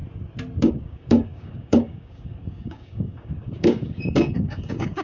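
Tabla drums slapped with open palms by a toddler: about a dozen uneven, unrhythmic hits on the small wooden dayan and the large metal bayan, several with a short low ring, and a quicker cluster of taps near the end.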